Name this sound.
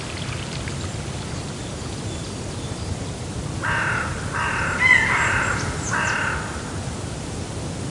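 stream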